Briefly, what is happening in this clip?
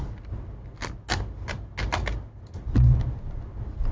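Irregular light clicks, taps and low thumps from hands working at a desk: graded and top-loaded sports cards in plastic holders being set down and stacked, and keyboard typing.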